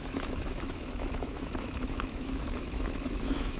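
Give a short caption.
Mountain bike rolling fast down a dirt trail: tyre noise and wind rumble on the camera microphone, with frequent knocks and rattles as the bike goes over bumps.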